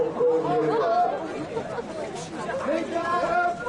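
People's voices talking and chattering in a group, with no other clear sound.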